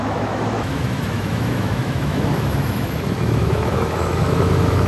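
Busy city road traffic: a steady low rumble of car engines and tyres that grows a little louder near the end, when a faint steady engine hum joins in.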